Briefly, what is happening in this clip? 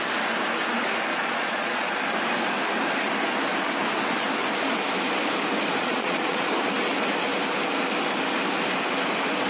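Automatic folder gluer running at speed, carrying carton blanks through its belts and rollers: a steady, even mechanical noise.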